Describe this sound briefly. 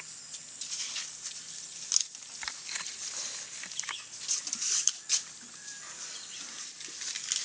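A baby elephant close by, making short, scattered sounds and moving about.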